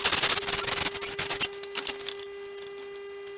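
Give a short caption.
Wooden model-aircraft tail parts being sanded by hand.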